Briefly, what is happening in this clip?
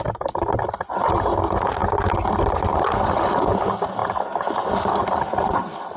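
Leaves and twigs brushing and scraping against the camera as it is pushed through dense bush foliage.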